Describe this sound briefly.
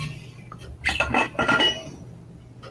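A drink bottle being handled and opened: a quick cluster of faint clinks and knocks.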